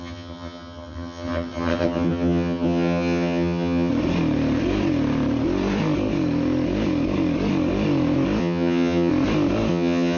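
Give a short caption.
Yamaha WR250F four-stroke single-cylinder dirt bike engine being ridden.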